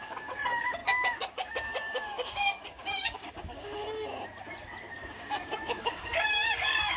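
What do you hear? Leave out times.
Many caged gamefowl roosters crowing over one another, one call after another through the whole stretch, with clucking mixed in.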